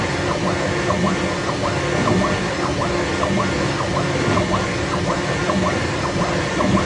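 A 3D printer running: a steady machine hum with a string of short, high chirps a few times a second.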